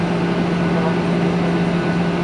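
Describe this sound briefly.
Steady cabin noise of a Boeing 737-800 in cruise flight, heard from a window seat over the wing: the rush of air past the fuselage and the drone of its CFM56 engines.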